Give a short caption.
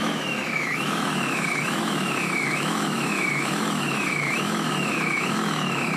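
Moulinex Companion food processor chopping basil in its small mini bowl on pulse.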